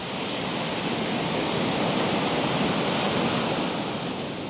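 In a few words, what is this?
noise swell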